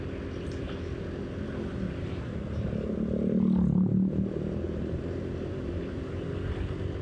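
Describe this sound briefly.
Motorcycle engine running steadily while riding along a road, with road and wind noise.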